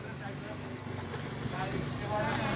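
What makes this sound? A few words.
engine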